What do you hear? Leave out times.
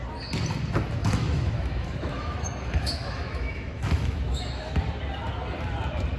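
Volleyball hitting practice on a hardwood gym court: repeated sharp smacks of balls being spiked and bouncing on the floor, with short high sneaker squeaks, echoing in a large hall under indistinct players' voices.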